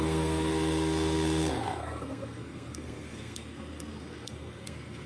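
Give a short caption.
Open-shell refrigerator compressor started through a plug-on start relay.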